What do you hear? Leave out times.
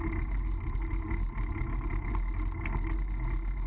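Mountain bike riding along: a steady rumble of wind buffeting the camera's microphone and tyre noise, with occasional short rattles and clicks.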